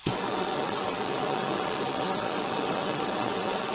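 Handheld gas torch lighting with a sharp pop about a quarter second in, then burning with a loud, steady hiss.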